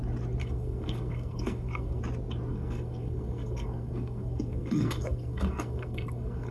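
A person chewing a bite of a Cinnamon Cocoa Pebbles milk chocolate candy bar, with many small faint crackles as it is chewed. A brief louder mouth sound comes about four and a half seconds in, over a faint steady low hum.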